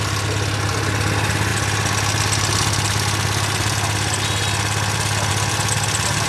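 Subaru SGV2600 portable generator's four-stroke petrol engine running steadily on a test run, a loud, even low hum.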